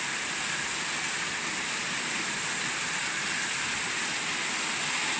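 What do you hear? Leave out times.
Heavy typhoon rain pouring steadily onto a flooded street, a constant unbroken hiss.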